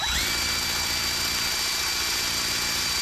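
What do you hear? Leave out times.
Cordless drill spinning the H75 Holt model four-cylinder engine over by its flywheel.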